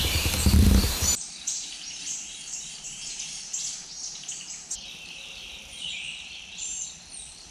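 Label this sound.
birds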